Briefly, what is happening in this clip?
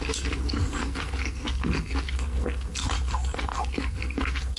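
Close-miked eating sounds of a person chewing and biting spicy stir-fried pork with rice: a dense run of small wet mouth clicks and smacks.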